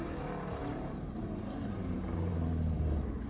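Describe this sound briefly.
Truck engines revving.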